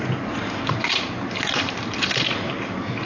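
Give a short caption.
A dog crunching and chewing on a half of Korean melon (chamoe).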